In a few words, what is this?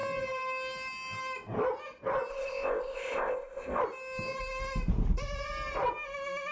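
dog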